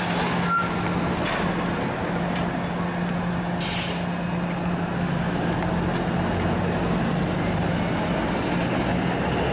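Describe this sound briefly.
SEPTA Kawasaki light-rail streetcar running on street track and rounding a curve toward the listener.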